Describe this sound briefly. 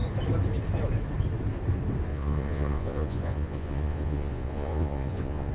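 Meitetsu electric commuter train running along the track, heard from inside the front car: a steady low rumble of wheels on rail, with scattered clicks as the wheels pass rail joints.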